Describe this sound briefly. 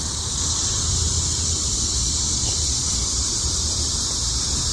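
Steady, high-pitched chorus of insects, with a low rumble underneath.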